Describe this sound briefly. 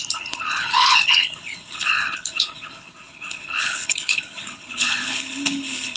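Light scattered crackles and clicks from a black kadai of cooking oil heating over an open fire.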